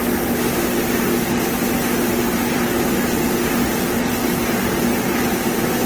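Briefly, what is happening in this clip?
TriTech airless paint sprayer running: a steady motor hum under the hiss of the spray gun atomizing coating, the highest part of the hiss thinning briefly several times.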